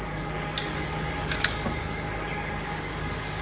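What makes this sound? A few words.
metal parts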